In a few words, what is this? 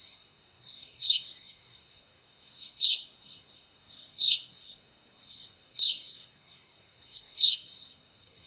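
bird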